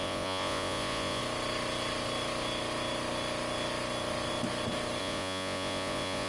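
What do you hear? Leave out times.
A steady mechanical hum, like a workshop machine or engine running nearby.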